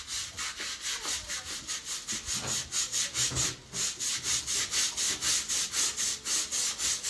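Stiff-bristled deck brush scrubbing a wet wooden plank in quick back-and-forth strokes, about four a second, with a brief pause about halfway.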